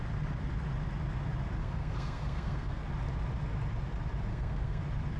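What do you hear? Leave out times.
RV engine idling, heard inside the cab as a steady low rumble.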